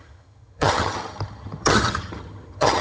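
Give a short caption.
Fireworks going off close by.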